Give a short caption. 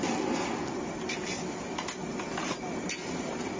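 Long metal spatula scraping and knocking against a large iron karahi while a big batch of chicken curry, thinned with hot water, is stirred: irregular clanks over a steady hiss.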